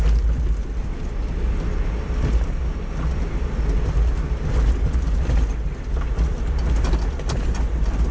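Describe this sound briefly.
Vehicle driving along a sandy dirt track: a steady low rumble of engine and tyres, with scattered knocks and rattles from bumps in the track.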